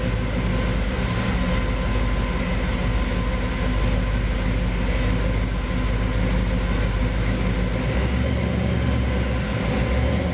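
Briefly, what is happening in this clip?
ProCharger-supercharged 5.3-litre V8 of a 2003 Chevy Silverado running steadily on a chassis dyno, its pitch holding level rather than sweeping up through a pull.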